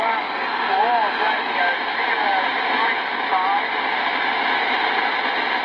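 Long-distance skip signal from an RCI-2980WX radio's speaker: a loud, steady hiss of band noise with a faint distant voice coming through it, the Australian station answering a DX call. The voice fades into the noise after about four seconds, and the hiss cuts off suddenly at the end.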